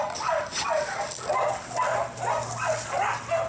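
A dog yipping and whining in short, high calls, about two or three a second, with a low steady hum joining in about halfway through.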